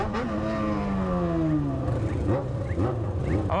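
Motorcycle engines running in a group ride, one engine's pitch dropping steadily over the first two and a half seconds as its revs fall, over a constant rumble of road and wind noise.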